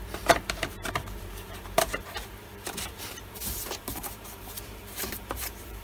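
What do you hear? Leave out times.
Plastic top cover of a Stihl MS170 chainsaw being fitted over the air filter and pressed into place.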